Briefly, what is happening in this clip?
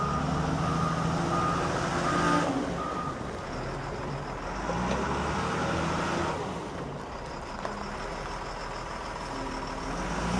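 Caterpillar 950F Series II wheel loader's diesel engine revving up and falling back again and again as the machine is driven and manoeuvred.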